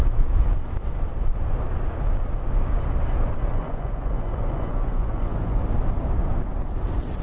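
Boeing 777 freighter's two GE90-110B1L turbofan engines at takeoff thrust as it climbs out after liftoff: a loud, steady noise, heaviest in the low end.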